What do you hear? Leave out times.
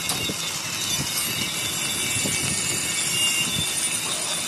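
Electric arc welding on a steel wheel rim: a steady crackling hiss from the welding arc.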